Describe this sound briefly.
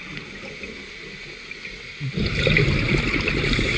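Scuba regulator breathing recorded underwater.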